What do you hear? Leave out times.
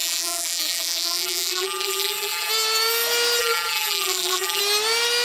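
Handheld rotary tool with a small cut-off wheel cutting a shallow groove into a fishing rod's reel seat, down to the tape bushings underneath.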